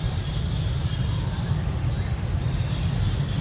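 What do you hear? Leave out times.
Outdoor ambience dominated by insects keeping up a steady high-pitched buzz, over a low rumble, with a few faint clicks and taps scattered through.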